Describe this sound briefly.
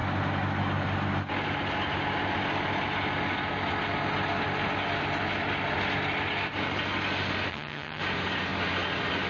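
Tractor-powered wheat thresher running steadily: a steady engine drone mixed with the churning of the thresher as wheat is fed in. The sound changes abruptly a few times.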